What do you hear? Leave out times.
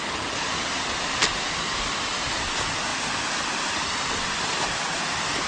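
Steady rushing hiss of a waterfall, broken by a few sharp clicks and a couple of low knocks.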